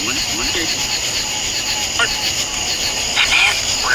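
Night insect chorus of crickets, a steady high-pitched trilling that holds through, with a few faint brief sounds mixed in.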